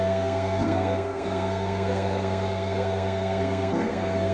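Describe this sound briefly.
Steady electrical hum from operating-room equipment.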